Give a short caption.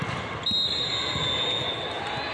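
Voices chattering in a gym.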